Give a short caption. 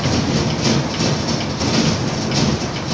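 Scattered light clicks and rustles of rubber bands being handled, pulled and looped over a cord.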